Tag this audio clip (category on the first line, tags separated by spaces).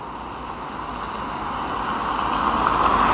Sound effects > Vehicles
road car